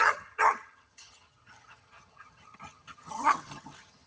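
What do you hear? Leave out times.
American bully dogs barking.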